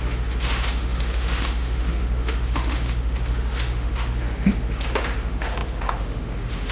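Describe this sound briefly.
A cardboard hobby box is handled and opened, and foil trading-card packs are pulled out and stacked. The result is scattered rustles, crinkles and light taps over a steady low hum.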